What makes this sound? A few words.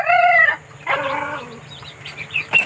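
rooster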